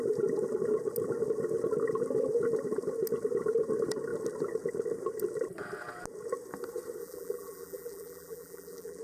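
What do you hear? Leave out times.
Scuba diver's exhaled air bubbling from the regulator, heard underwater.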